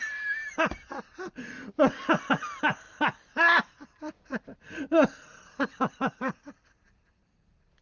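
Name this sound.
laughter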